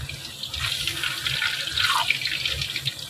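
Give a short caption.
Paneer shallow-frying in hot mustard oil in a metal pan: a steady sizzle with crackling spatters.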